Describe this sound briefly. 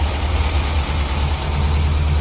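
1955 Morris Oxford Series II's 1.5-litre B-series four-cylinder engine idling steadily.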